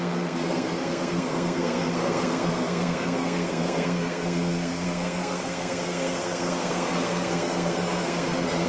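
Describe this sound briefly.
Airbus A400M Atlas's four Europrop TP400 turboprop engines running steadily with their eight-bladed propellers turning: a loud, even hum over a wide rushing noise.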